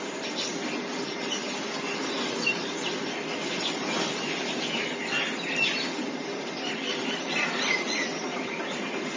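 Small birds chirping in short, scattered calls over a steady background hum.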